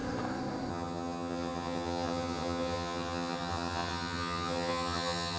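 MJX Bugs 5W quadcopter's brushless motors and propellers buzzing steadily as it hovers low and comes down to land.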